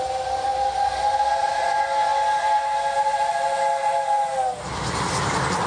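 Steam locomotive whistle sounding a chord of several notes at once, held for about five seconds and sagging slightly in pitch as it stops. After it comes a loud hiss of escaping steam.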